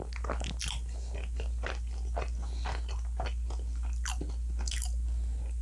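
Close-miked chewing of a mouthful of Domino's pizza, with irregular crisp crunches and clicks as the crust is chewed, over a steady low hum.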